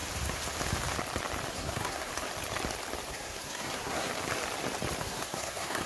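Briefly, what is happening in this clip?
Heavy rain falling steadily, a dense hiss of many drops.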